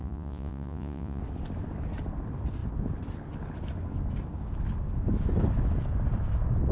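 Wind buffeting the camera's microphone as a low, steady rumble that grows louder in the second half, with faint footsteps of a person walking on a paved path.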